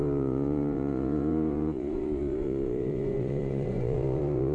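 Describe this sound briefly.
Small race motorcycle's engine, heard from on board, revving up through the gears with a sudden drop in pitch at each upshift.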